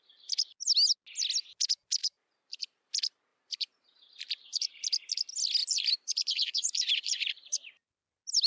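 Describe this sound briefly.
White wagtail calling.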